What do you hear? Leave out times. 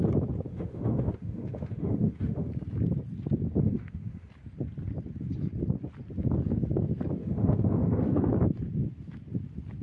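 Uneven low rumble of wind and handling noise on a hand-held phone microphone.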